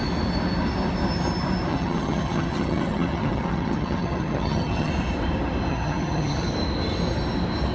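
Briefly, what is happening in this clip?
A freight train's cars rolling past: a steady rumble of steel wheels on rail, with high-pitched wheel squeal that comes and goes.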